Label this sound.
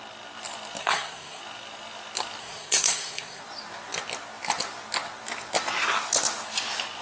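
keyboard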